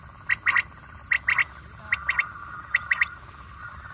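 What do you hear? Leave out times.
Quail calls played through a loudspeaker lure to draw birds into the nets.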